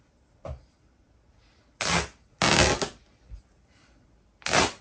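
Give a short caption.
Plush fabric and fibre stuffing of a large stuffed toy rustling in short bursts as the stuffing is pulled out and the fabric skin lifted and shaken. There are about five bursts.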